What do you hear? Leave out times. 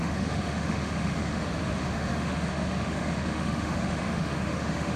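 Diesel engines of an asphalt paver and the tipper lorry feeding it, running steadily as a dense mechanical drone.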